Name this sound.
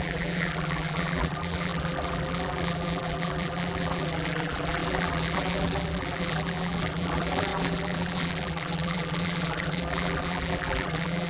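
drone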